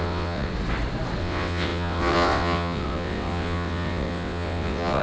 南庄公有零售市場, Miaoli County - In the public retail market
In the public retail market, traffic sound, Traditional market, Binaural recordings, Sony PCM D100+ Soundman OKM II